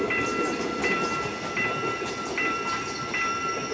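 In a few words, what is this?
level crossing bell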